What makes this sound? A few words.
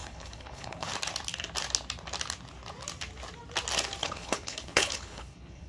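fabric rustling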